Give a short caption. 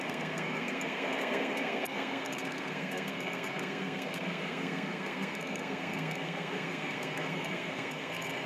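Tokyo Metro Namboku Line subway train running through a tunnel, heard from inside the car: steady rumbling running noise with an even hum.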